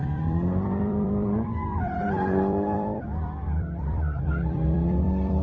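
Drift car's engine revving hard, its pitch climbing, dropping a little past the middle and holding high again, with the tyres skidding and squealing as the car slides sideways.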